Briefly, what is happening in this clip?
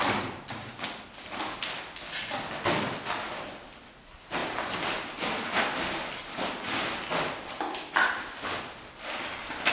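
German shepherd searching over cluttered debris: claws clicking on a tiled floor and plastic sheeting crinkling and rustling under its paws, coming and going.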